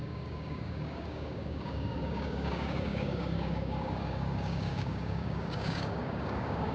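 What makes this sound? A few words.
vehicle engine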